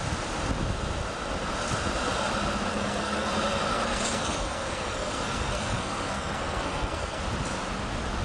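A TTC streetcar passing in street traffic: a rumble of wheels on rail and a steady whine between about one and a half and four and a half seconds in, over the noise of passing cars.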